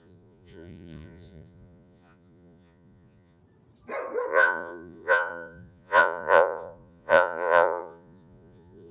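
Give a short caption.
Dogs barking in quick runs of two to five barks.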